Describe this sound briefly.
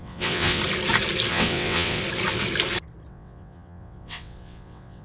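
Tap water running into a stainless steel colander in a sink while hands swish and rub strips of bellflower root in it.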